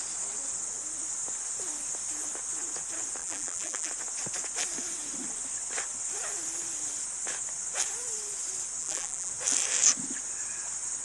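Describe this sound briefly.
A steady, high-pitched insect chorus.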